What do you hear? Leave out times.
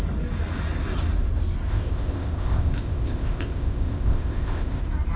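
Vintage passenger car on the narrow-gauge White Pass railway rolling along the track, a steady low rumble heard from inside the car.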